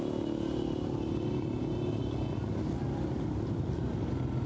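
Street traffic: motorcycle and small-vehicle engines running as they pass close by, over a continuous low rumble.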